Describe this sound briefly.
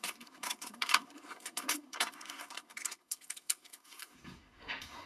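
Phillips screwdriver backing out the screws that hold a treadmill running deck.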